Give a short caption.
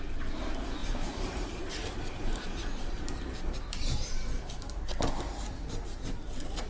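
Small knife cutting through the peel and flesh of a mosambi (sweet lime).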